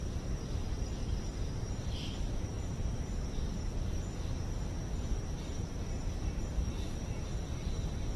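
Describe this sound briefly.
Steady high-pitched drone of an insect chorus in tropical forest over a low hiss of background noise.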